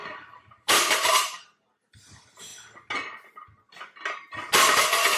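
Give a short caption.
Loaded barbell set down on the floor during sumo deadlift reps.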